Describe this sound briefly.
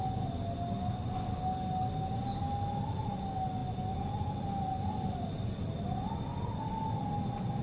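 Rainstorm wind and rain making a steady low rumble on the microphone. Over it a thin whistling tone wavers irregularly up and down without a break, with a faint steady high whine beneath.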